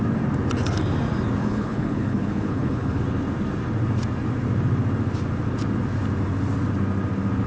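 Low-flying helicopter overhead: a steady low rotor rumble with a fast, even pulse.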